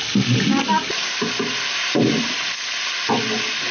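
Pangas fish pieces deep-frying in a large steel pan of oil, a steady sizzle, with metal slotted ladles stirring and scooping the fish a few times.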